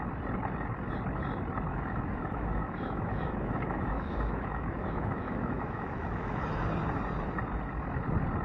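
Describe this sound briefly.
Steady road rumble and wind noise picked up by a handlebar-mounted camera on a moving bicycle: tyres rolling on pavement and air rushing over the microphone.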